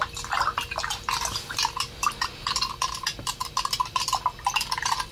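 A spoon stirring a powdered drink mix in a glass, tapping and clinking against the glass many times in quick, irregular strokes.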